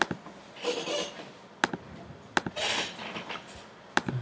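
Sharp, separate computer mouse clicks, about four in a few seconds, with two short hissing rustles between them.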